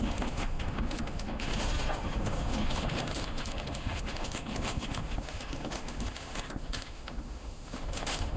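Clear plastic wrapper crinkling and rustling as hands pull a patty out of it, in many small irregular crackles, with a louder crackle about two seconds in and another near the end.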